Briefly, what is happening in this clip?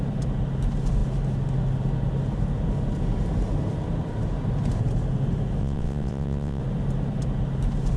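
Car driving, a steady low engine and road rumble heard from inside the cabin.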